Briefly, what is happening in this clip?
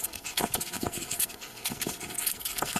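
A long-handled spade stabbing repeatedly into lawn turf and soil, cutting a narrow trench.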